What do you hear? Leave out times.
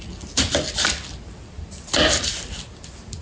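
Chef's knife cutting cucumber into thin strips on a plastic cutting board.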